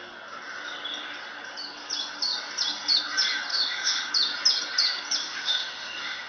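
A songbird singing a run of about a dozen quick notes, each sliding down in pitch, about three a second, starting about one and a half seconds in and tailing off near the end.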